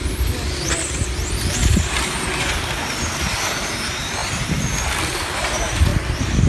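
Electric motors of 1/8-scale on-road RC racing cars whining as the cars accelerate and pass, several high-pitched tones sliding up and down over one another.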